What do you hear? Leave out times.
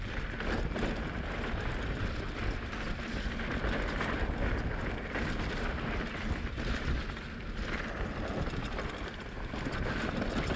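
Mountain bike ridden fast on a trail, heard from a GoPro on the bike or rider. There is a steady rush of wind and tyre noise, with frequent knocks and rattles from the bike over rough ground.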